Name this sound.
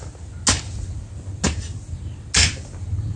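hoe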